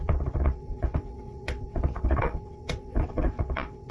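Hands patting and pressing a ball of yeast dough flat on a wooden board: an irregular run of soft taps and thuds, a few sharper ones among them.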